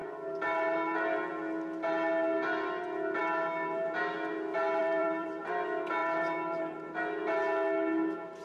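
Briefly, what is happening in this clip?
Church bells of the basilica ringing for a funeral, struck over and over at an even pace, each stroke's ringing running into the next.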